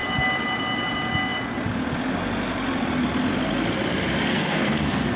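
Railroad crossing bell ringing, which stops about two seconds in as the crossing clears. Road vehicles then rumble across, getting louder near the end.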